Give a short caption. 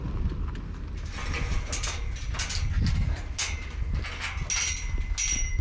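Metal gate hardware being worked by hand.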